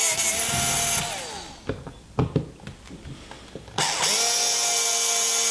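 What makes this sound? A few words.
electric drill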